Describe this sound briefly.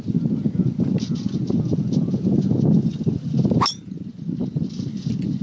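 A golf driver striking a teed ball.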